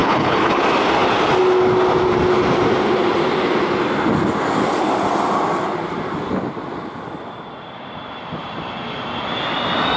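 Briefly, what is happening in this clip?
Jet engines of a Singapore Airlines Boeing 787-10 on final approach, building to a loud, steady rush as it passes low and flares to land.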